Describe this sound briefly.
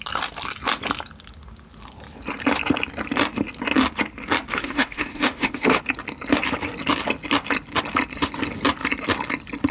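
Close-miked eating of kimchi and grilled Spam with rice: wet chewing, crunching and lip-smacking mouth sounds, made up of many quick clicks and squelches.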